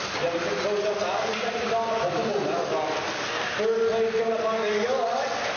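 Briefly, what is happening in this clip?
A man's voice talking continuously and indistinctly, echoing in a large hall, over the steady noise of electric 1/10-scale RC buggies racing on an indoor dirt track.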